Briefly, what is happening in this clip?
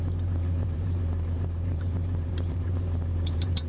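Jeep engine idling with a steady low hum inside the cab.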